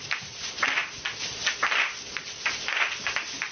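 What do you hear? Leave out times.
Asalatos, paired seed-filled shells on a cord, played by a group: a dense, rapid stream of hard clacks where the shells strike each other, mixed with the rattle of the seeds inside.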